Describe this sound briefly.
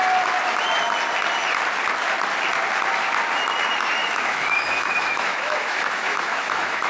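A large audience applauding, the clapping falling into a regular rhythm, with a few voices calling out above it.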